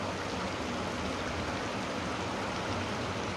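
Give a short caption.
Steady rain falling, an even, unbroken hiss of drops.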